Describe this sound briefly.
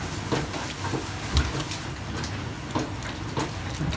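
Water splashing and dripping as hands swish fresh rice noodles in a basin of water and lift the wet bundles out. There are irregular small splashes and drips, over a steady low hum.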